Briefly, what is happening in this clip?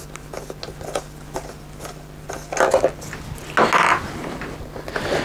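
Light handling noises from a radio-controlled truck's rear wheel and hub being worked by hand: scattered small clicks of plastic parts.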